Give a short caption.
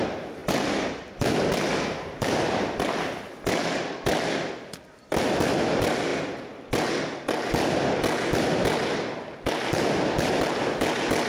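Fireworks display fired from multi-shot firework boxes.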